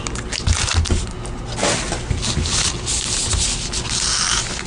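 Wrappers of trading card packs rustling and rubbing against each other as the packs are handled and straightened into a stack, with a few light taps.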